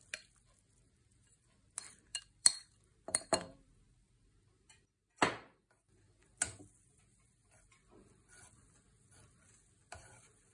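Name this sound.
pouring liquid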